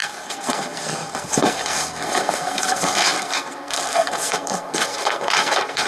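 Cardboard shipping box being opened by hand: flaps scraping and rustling, a paper sheet and plastic air-pillow packing crinkling. A few louder sharp rustles stand out, the loudest about five seconds in.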